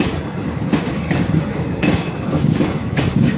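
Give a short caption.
Passenger coaches of an Indian Railways train running past close by, steel wheels clacking irregularly over rail joints over a steady heavy rumble.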